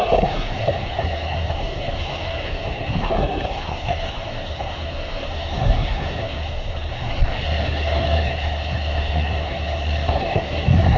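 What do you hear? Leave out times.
Wind and water buffeting a camera at the sea surface.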